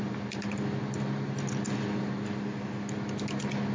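Computer keyboard keys tapped in short irregular runs as a short shell command is typed, over a faint steady low hum.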